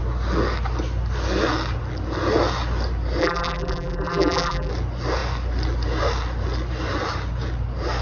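Mouthful of cornstarch chunks being chewed in a steady rhythm, each chew a squeaky, lightly crunchy rasp.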